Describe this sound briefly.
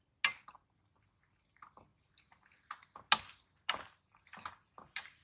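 A metal ladle clinking and knocking against an aluminium cooking pot in a string of sharp separate strikes while the greens are stirred into the soup.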